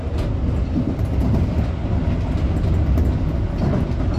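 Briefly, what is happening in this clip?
Tobu 8000-series electric commuter train running along the line, with a steady rumble of wheels on rail and faint rail-joint clicks, heard from inside the front of the train.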